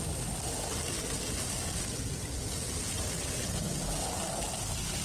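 Water spraying onto a vehicle as it is washed: a steady hiss.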